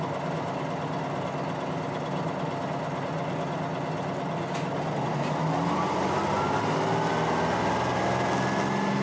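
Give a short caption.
GM New Look transit bus's Detroit Diesel 6V71 two-stroke diesel idling steadily while the bus stands still.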